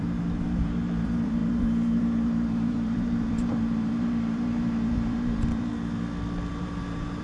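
Panasonic air conditioner running with a steady, even hum.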